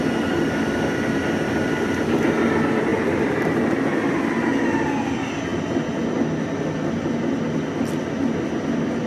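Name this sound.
CNC lathe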